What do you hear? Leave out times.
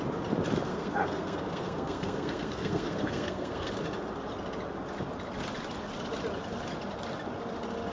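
Cabin sound of a 2016 New Flyer XN40 bus: its Cummins Westport ISL-G natural-gas engine and Allison B400R transmission running steadily under the body noise.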